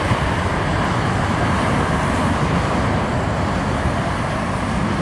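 Steady roar of a Boeing 747's jet engines on its landing approach and touchdown, mixed with road traffic noise, easing slightly toward the end.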